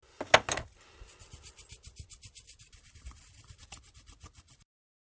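A stiff brush scrubbing the blades of a laptop cooling fan in quick, even strokes, about eight a second. It opens with a couple of sharp knocks as the fan is handled.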